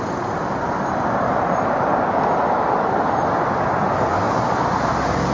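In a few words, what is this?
jet airliner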